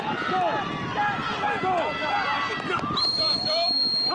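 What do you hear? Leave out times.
Spectators and coaches shouting and cheering over a football play.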